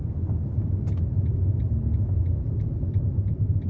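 Low, steady cabin rumble of a Fiat Doblò rolling on a snow-covered road, slowing on a downhill on non-studded friction tyres. From about a second in, a light regular ticking, about three ticks a second, runs over it.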